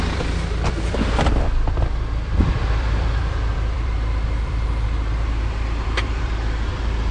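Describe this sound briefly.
BMW SUV's engine idling steadily as a low hum, with scattered knocks and clicks of handling.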